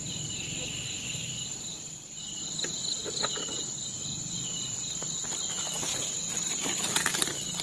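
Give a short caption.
Night insects, crickets by their sound, trilling steadily: one high continuous trill and a pulsing one a little lower, with short chirps coming and going.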